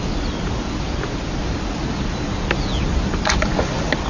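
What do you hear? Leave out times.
Open-country ambience.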